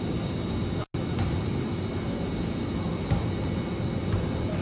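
Steady roar of air-handling machinery in a concrete arena corridor, with a few faint taps from a soccer ball being kicked around. The sound cuts out for an instant about a second in.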